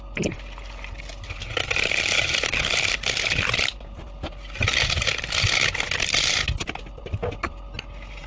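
Wire whisk scraping and rattling around a plastic mixing bowl as a thick peanut butter sauce is beaten by hand. It comes in two bursts of about two seconds each, the first stopping abruptly, with light clinks in between.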